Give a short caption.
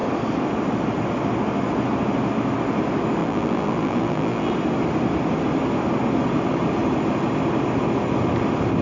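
Bombardier R62A subway train moving along the track.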